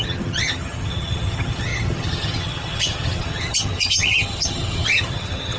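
Small aviary birds, cockatiels among them, chirping: scattered short calls, then a quick run of sharper, louder chirps from about two and a half seconds in, over a low steady hum.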